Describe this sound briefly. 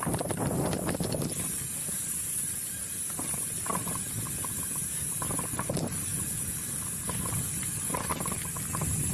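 Chromag Rootdown steel hardtail mountain bike rolling down a dirt singletrack: steady tyre and wind hiss, with short bursts of clattering and rattling as the bike goes over bumps, several times.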